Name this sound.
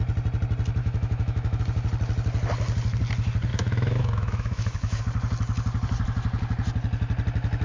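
dirt bike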